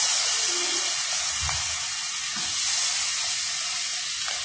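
Homemade butter sizzling as it melts in a hot frying pan: a steady hiss with a few faint crackles, slowly dying down.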